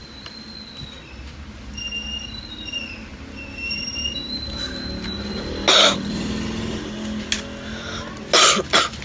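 A person coughing: one cough about five and a half seconds in, then two quick coughs near the end, over a low steady hum. Faint high chirping tones sound in the first half.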